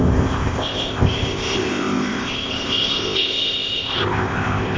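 City road traffic heard from a moving motorbike: steady engine and road noise, with vehicle horns honking in several overlapping blasts, the loudest about three to four seconds in.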